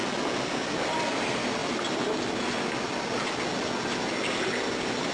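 Steady din of a large crowd talking and cheering in a big hall, with a few scattered claps.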